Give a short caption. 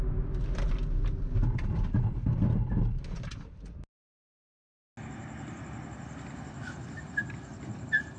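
Hyundai i20's 1.2-litre four-cylinder petrol engine and tyres heard inside the cabin at highway speed, a steady low rumble with a few light clicks and knocks.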